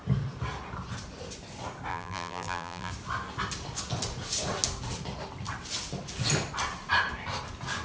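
Two Labradors play-wrestling: faint panting and scuffling, with scattered light clicks of claws on a wooden floor.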